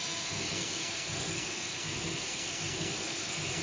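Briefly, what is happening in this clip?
Steady, loud rush of industrial machinery on a PP meltblown filter production line, with a thin, high, steady whine over it and an uneven low throb beneath.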